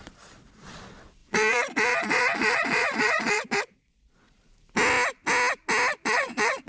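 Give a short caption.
Hand-blown duck call: a loud, fast run of about ten quacks.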